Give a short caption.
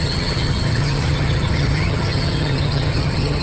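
Caterpillar 120H motor grader's diesel engine running at a distance as a steady low drone.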